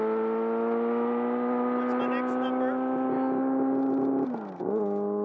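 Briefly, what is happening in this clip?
Sport motorcycle engine blipping, its note sagging as the bike pulls away from a standstill.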